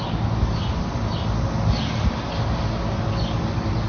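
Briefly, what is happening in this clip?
Small birds chirping over and over in short, high, slightly falling notes, over a steady low hum.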